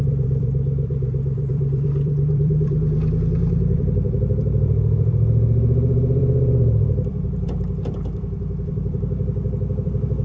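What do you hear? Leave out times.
GMC Sierra pickup's aftermarket exhaust, with the original 3-inch-in, 4-inch-out tip, running while the truck is driven.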